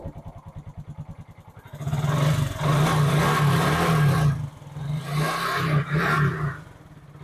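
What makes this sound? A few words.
motorcycle engine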